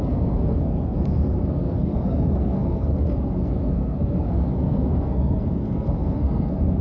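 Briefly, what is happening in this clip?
Car driving on the open road: a steady low rumble of road and engine noise.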